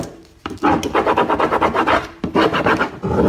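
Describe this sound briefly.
A rub-on furniture transfer being burnished onto the painted screen: a tool rubbed quickly back and forth over the transfer sheet in rapid scraping strokes.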